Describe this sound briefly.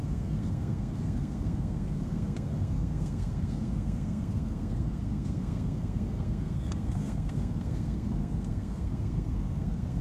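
Steady low rumble inside an airliner's passenger cabin during its descent to land: engine and airflow noise, unchanging throughout.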